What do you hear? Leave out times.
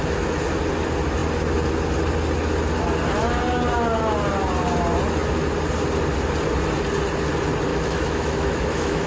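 Box fan running steadily at speed, with a low motor hum, blowing air into a large plastic-sheeting inflatable as it fills, the plastic rustling.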